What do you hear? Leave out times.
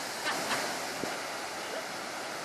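Heavy ocean surf breaking and churning against rocky sea cliffs.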